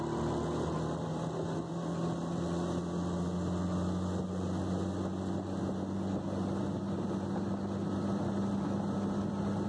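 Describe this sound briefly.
Tohatsu 15 hp outboard motor opened up to full throttle.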